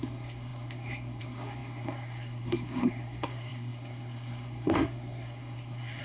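Low steady room hum, with a few small clicks and knocks from hands and camera handling and one louder knock about four and a half seconds in.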